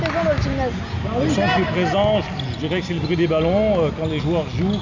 Saint-Nazaire, France - Stage Volley
Florentin et Mathéo ont interviewé Roger Vallée, entraineur au SNVBA lors d'un stage pour ados organisé par le club et l'O.M.J.
Roger Vallée parle des sons représentatifs de son sport...la preuve par le son...
23 October 2015, 15:30